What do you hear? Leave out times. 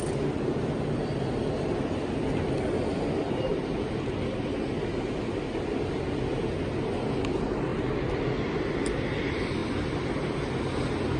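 NYC Subway G train running along the track, heard from inside the car.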